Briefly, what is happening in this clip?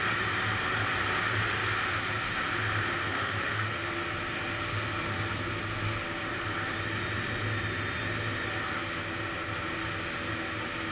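Honda ATC250R three-wheeler's two-stroke single-cylinder engine pulling away.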